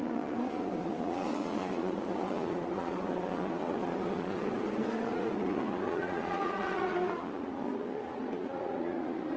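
Several Lightning Sprint race car engines running hard at once as the pack laps the dirt oval, their pitches rising and falling as they go through the turns. About six seconds in, one engine's pitch climbs as it accelerates.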